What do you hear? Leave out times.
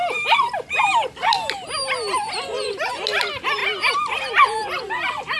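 Eight-week-old puppy whining and yelping: a rapid, continuous string of high cries that slide up and down in pitch, overlapping one another.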